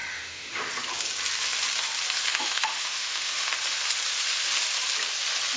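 Chopped vegetables, cauliflower by the look of them, tipped into hot oil in a frying pan. The sizzle jumps up sharply about a second in and carries on steadily, with light scraping and clicks as the pieces are stirred.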